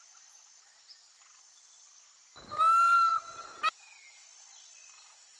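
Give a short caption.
A peacock calls.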